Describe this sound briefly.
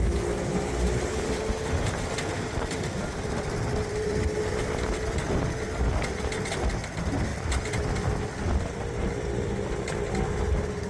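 1955 Land Rover Series I, with its just-over-2-litre petrol engine, running as it drives along the road. It has a steady whine and heavy wind buffeting on the microphone through the folded-down windscreen, with occasional sharp clicks.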